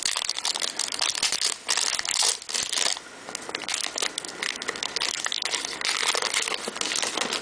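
Foil wrapper of a trading-card pack crinkling as it is torn open, a dense crackle that comes in several bouts.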